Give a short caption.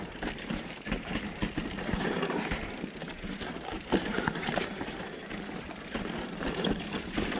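Mountain bike being ridden down a rough trail: continuous tyre and rolling noise over dirt and rock, broken by frequent knocks and rattles from the bike.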